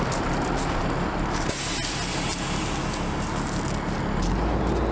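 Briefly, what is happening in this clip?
International 4900 digger truck's diesel engine running steadily while the hydraulic outriggers are worked from the rear control levers.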